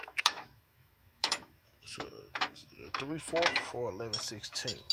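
A 3/4 inch wrench clicking and clinking against metal as a new coolant temperature sensor is tightened into the engine, in a string of short, irregular clicks.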